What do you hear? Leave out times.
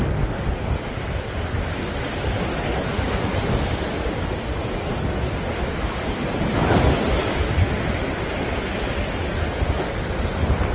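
Sea waves breaking on a rocky shore.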